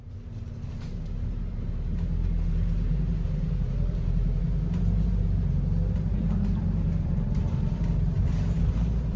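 Cabin noise of a series-hybrid New Routemaster double-decker bus on the move, heard from the upper deck: a steady low drone of the drivetrain and road, with a faint rising whine about halfway through as it picks up speed.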